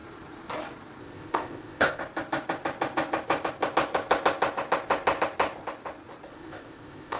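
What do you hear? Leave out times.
Kitchen knife chopping quickly on a cutting board.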